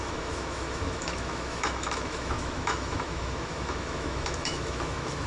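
A hand rubbing chilli powder and turmeric into small rohu fish on a plate: a soft, steady rubbing with a few sharp clicks.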